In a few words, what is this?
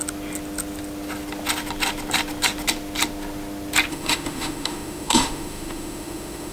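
screwdriver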